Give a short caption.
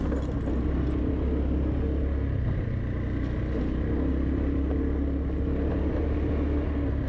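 Small motorcycle engine heard from the rider's seat, running at low revs with an even, fast pulse.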